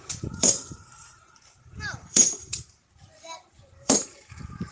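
Sledgehammer striking steel wedges driven into a row of drilled holes in a stone block to split it: three sharp metallic clanks with a brief ringing tail, about a second and a half apart.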